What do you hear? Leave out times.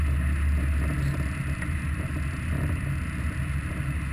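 Ariel Atom engine heard from the open cockpit while driving, its note shifting up and down with throttle and gear changes.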